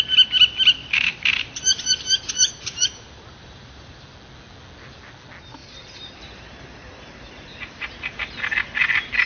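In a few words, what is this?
great reed warbler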